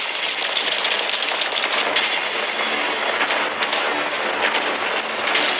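Film sound of a large armoured army charging: a dense, steady din of massed footsteps and clattering armour.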